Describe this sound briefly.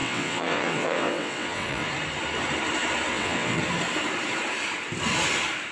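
Motorized drain-cleaning machine running steadily while its cable is fed down a floor drain to clear the waste pipe.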